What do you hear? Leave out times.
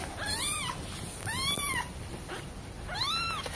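Kitten meowing.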